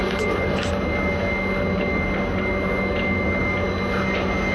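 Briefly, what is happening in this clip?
Web-fed label printing machine with UV, lamination and die-cutting units running: a steady mechanical hum with a constant high whine.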